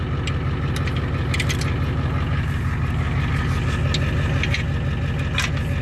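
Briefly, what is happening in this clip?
A tow truck's engine idling steadily, with irregular metallic clinks of a tow chain being wrapped around a car's lower control arm.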